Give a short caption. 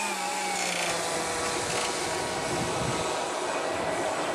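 RC airboat's brushless electric motor and air propeller whining.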